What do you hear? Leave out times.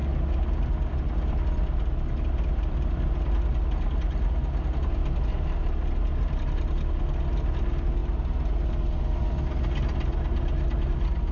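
Caterpillar 308E excavator's diesel engine running steadily with a constant drone while the machine travels on its tracks.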